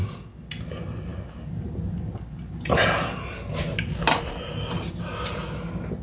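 A man breathing in a quiet room after eating very hot chili sauce, with one rush of breath out about three seconds in. A couple of light clicks come near the start and just past four seconds.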